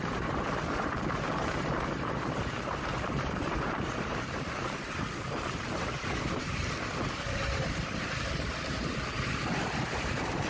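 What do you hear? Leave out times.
Wind rushing and rumbling over the microphone of a camera on a moving motorcycle, with road noise underneath and uneven gusts.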